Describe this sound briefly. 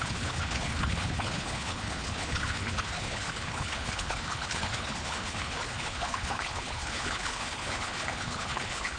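Thunderstorm rain falling steadily.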